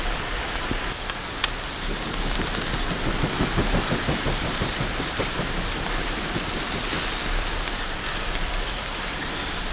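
Wild boar meat on skewers sizzling over a charcoal grill: a steady hiss with fine crackling, and a sharp click about seven and a half seconds in.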